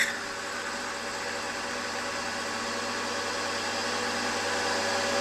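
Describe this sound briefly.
Milling machine end mill cutting aluminium, the spindle running with a steady whine.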